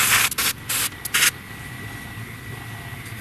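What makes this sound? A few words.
airbrush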